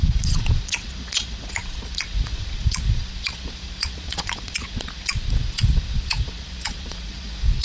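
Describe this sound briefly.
A person making chewing sounds to imitate a deer eating, as Foley.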